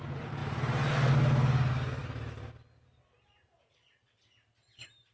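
A motor vehicle going by, swelling to its loudest about one and a half seconds in and fading out within about three seconds. Two light clicks follow near the end.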